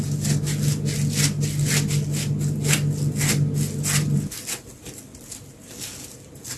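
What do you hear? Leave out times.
Hands pressing minced lamb into a bowl lined with plastic cling film: frequent small crackles of the film and soft handling of the meat.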